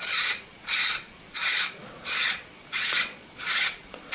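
Finger in a finger cot rubbing round the front name ring of an AF Nikkor 35mm f/2 lens as the ring is turned into its thread: six even rubbing strokes about two-thirds of a second apart, then a few faint ticks near the end.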